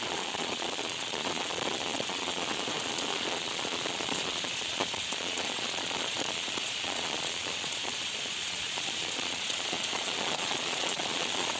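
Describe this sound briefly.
Heavy rain pouring steadily onto flooded paving and standing water.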